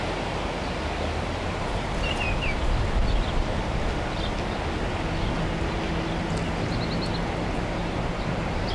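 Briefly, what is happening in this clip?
Steady rushing noise of fast-flowing floodwater, with a few scattered bird chirps over it.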